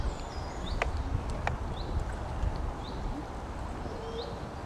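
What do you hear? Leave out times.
A horse trotting on a sand arena, its hoofbeats soft, with small birds singing short chirps over and over and a low wind rumble; a few sharp clicks stand out.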